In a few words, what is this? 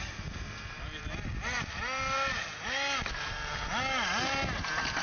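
RC nitro engine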